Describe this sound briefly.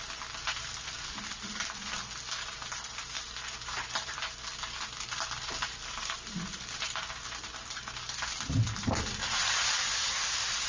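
Fried rice sizzling in a wok over a gas flame, a steady hiss peppered with small crackles.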